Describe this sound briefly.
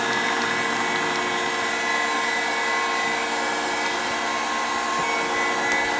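Hydraulic surface grinder running.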